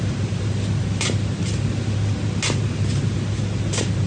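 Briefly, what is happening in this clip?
Tarot cards being shuffled by hand.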